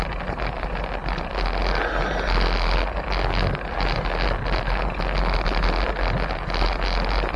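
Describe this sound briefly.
Wind buffeting the microphone of a camera riding along on a moving bicycle, a steady low rumble mixed with road and traffic noise.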